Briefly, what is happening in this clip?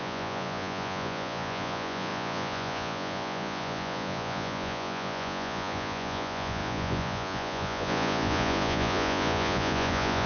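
Fast glacial meltwater river rushing over rocks.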